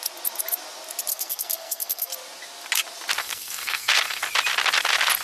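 Light rapid clicks, scrapes and rustling of a cut steel bracket being handled and test-fitted down in a car's footwell, with one sharper knock about two and a half seconds in.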